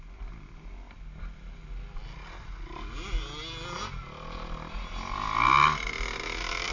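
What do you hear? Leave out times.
Dirt bike engines running and revving, rising and falling in pitch, over a steady low rumble and scattered knocks from wind and handling on a helmet-mounted camera.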